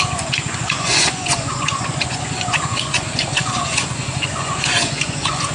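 Eating by hand: chewing and lip-smacking clicks as grilled chicken legs are picked and bitten, over a steady low hum and a short arched call repeated about twice a second.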